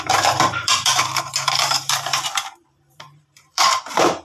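Quick run of small clicks and taps, a spoon knocking against a spice container while scooping salt, stopping after about two and a half seconds, then two short noisy strokes near the end.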